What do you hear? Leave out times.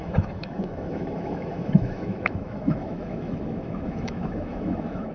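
Muffled underwater sound of a pool picked up by a submerged camera: a steady low rushing noise with scattered clicks and knocks.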